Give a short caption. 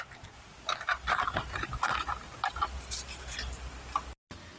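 Foil-and-paper lids of instant noodle cups crinkling and clicking as they are handled and pressed shut.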